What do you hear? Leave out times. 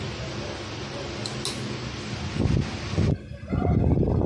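Sharp plastic clicks and handling knocks as an electric kettle's housing and switch assembly are fitted back together by hand.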